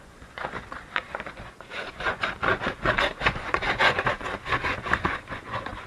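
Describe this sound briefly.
A large brown kraft paper bag being handled.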